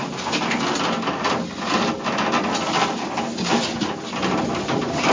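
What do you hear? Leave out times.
Irregular rustling, clicks and knocks inside a moving gondola cabin.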